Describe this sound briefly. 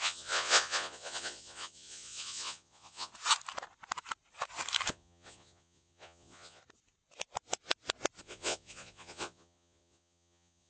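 Small plastic toy containers being opened, and their glitter, sequins and little decorations shaken out onto slime in plastic trays: bursts of crackling rattle and clicks with quiet gaps between.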